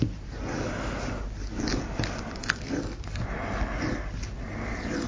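Tape being pressed and smoothed by hand along a diamond painting canvas, crackling and rustling under the fingers, with a couple of sharp clicks.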